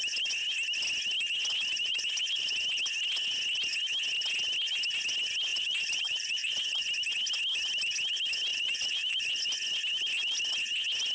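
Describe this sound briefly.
Steady, high-pitched chorus of night insects: a continuous, finely pulsing trill that never breaks.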